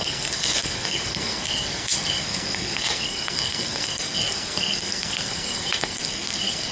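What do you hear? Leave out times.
Night insect chorus: a steady high trill.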